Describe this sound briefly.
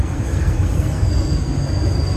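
Steady low background rumble with no distinct events.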